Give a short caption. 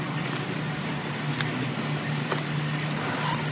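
Metal hand tool clicking and scraping against the old copper windings in an electric motor's stator as they are cut out for rewinding, with scattered sharp clicks over a steady low hum.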